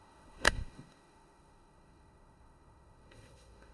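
Golf iron striking a ball off grass: a brief swish of the downswing leading into one sharp, crisp strike about two-thirds of a second in, a clean, well-struck shot.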